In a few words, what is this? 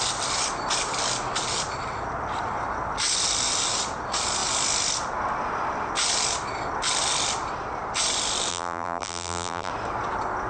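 spray can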